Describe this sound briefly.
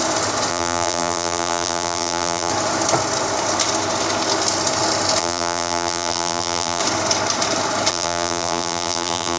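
Floured lamb tenderloin pieces sizzling in hot olive oil in a cast iron pot as they brown, a dense sizzle with many small pops.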